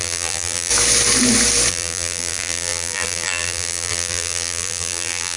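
Shredded chicken breast sizzling steadily in hot oil in a frying pan, with scattered small crackles and pops. Near the end a wooden spoon stirs and scrapes through it in the pan.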